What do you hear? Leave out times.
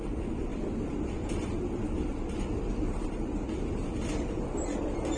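Interior noise of a 1963 PaFaWag EN57 electric multiple unit running along the track: a loud, steady rumble and drone from the running gear, with scattered small clicks and rattles throughout.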